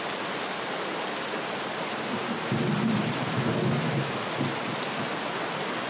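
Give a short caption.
Steady rain falling.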